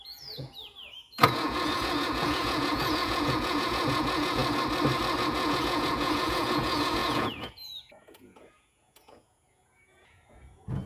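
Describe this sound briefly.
Toyota Corolla KE36 engine turning over on a first start attempt after years of standing.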